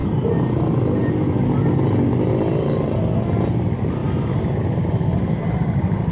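Street traffic of motorcycles and cars: small motorbike engines running and revving in a steady low rumble.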